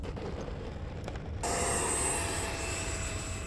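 Electric ducted-fan model jet running: first a softer rush, then, a little under two seconds in, a loud steady whine with jet-like hiss starts abruptly and slowly fades.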